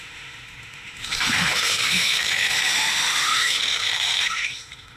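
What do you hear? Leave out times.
Water rushing and bubbling over an underwater camera housing towed on a trolling line.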